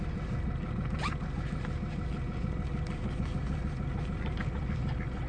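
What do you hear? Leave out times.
A motor engine running with a steady low hum and scattered clicks.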